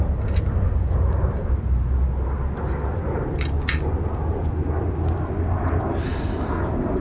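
Steady low rumble of wind buffeting the camera microphone, with a few sharp clicks, two of them close together about three and a half seconds in.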